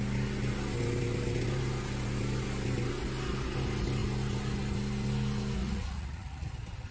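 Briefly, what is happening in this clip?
A one-ton mini excavator's 13-horsepower Briggs & Stratton gasoline engine running steadily while the machine digs, with small shifts in pitch along the way.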